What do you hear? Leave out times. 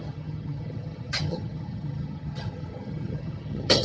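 Steady low rumble of a commercial kitchen's cooking station.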